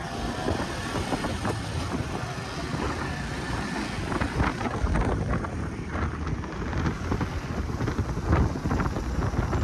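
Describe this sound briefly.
Wind buffeting the microphone over the rumble of a motorcycle and passing traffic, heard while riding as a passenger on a motorcycle taxi.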